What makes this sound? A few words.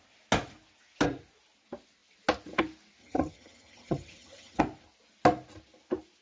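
wood knocking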